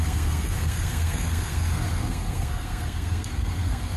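Self-serve car wash high-pressure wand spraying onto a tire and wet concrete floor, a steady hiss over a low rumble. The wand is set to engine cleaner but is still spraying plain water; the chemical has not yet come through the line.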